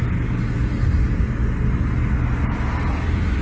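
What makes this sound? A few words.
traffic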